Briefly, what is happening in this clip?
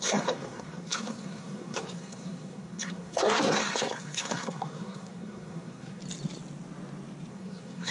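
Water splashing and sloshing as a small smallmouth bass thrashes at the surface while it is brought in and handled.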